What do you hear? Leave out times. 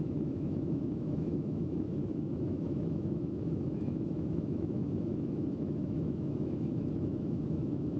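Boeing 737-700 cabin noise heard over the wing during the takeoff roll, liftoff and initial climb, with its CFM56-7B engines at takeoff thrust. It is a steady, deep engine and airflow noise that holds an even level.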